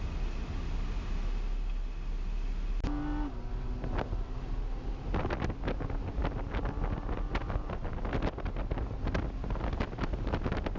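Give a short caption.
Porsche Cayman engine accelerating hard, heard from inside the cabin over a heavy rumble of wind and road noise.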